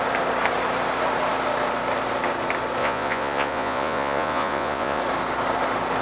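Steady road noise from the camera vehicle driving ahead of the runners, mixed with roadside crowd noise, with a few brief sharp sounds about two to three seconds in.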